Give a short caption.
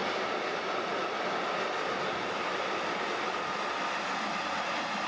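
Container freight train rolling past, a steady rumble of wagon wheels on the rails with a faint, steady high whine above it.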